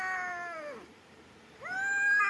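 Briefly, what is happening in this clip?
Kitten yowling while wrestling with another kitten.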